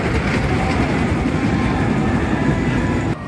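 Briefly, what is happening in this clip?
Wodan Timburcoaster, a Great Coasters International wooden roller coaster.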